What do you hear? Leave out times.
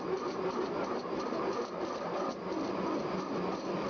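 Spindle of a Behringer-Vernet HBP CNC portal drilling machine boring into a steel rectangular tube: a steady, dense machining noise that keeps on without a break.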